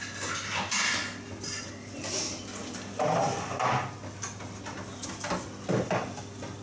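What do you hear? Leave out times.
Scattered knocks and clatters of a wooden dining chair being fetched and moved.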